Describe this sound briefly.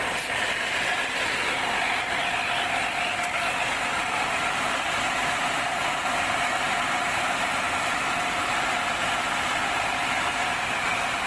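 A coach bus's rear-mounted diesel engine idling steadily, heard close up through its open engine hatch.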